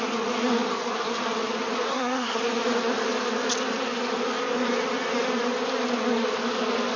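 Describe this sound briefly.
Honeybees buzzing at a hive entrance.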